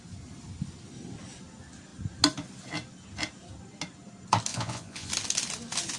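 A few light clicks of a small cup and spoon, about half a second apart. Then, about four seconds in, a seasoning sachet crinkles as it is picked up and handled.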